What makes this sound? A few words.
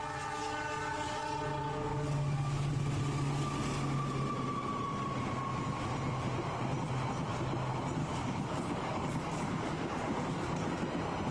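train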